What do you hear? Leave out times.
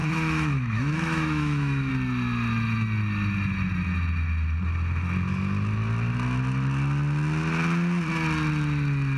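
190cc pit bike engine, heard close up from on board, revving up and down in pitch as it accelerates and slows through the corners.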